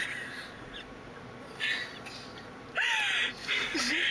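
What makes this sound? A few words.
laughter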